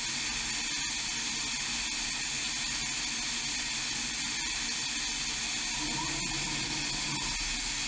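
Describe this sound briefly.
Steady whir and hiss of a Huron KX30 five-axis machining centre's drives and fans while its tilting trunnion table moves slowly during a pivot-point setting cycle, with a couple of faint clicks.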